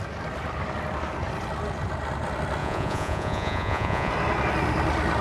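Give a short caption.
Twin Mercury outboard engines running at idle as the boat motors slowly through the water: a steady low hum that grows gradually louder.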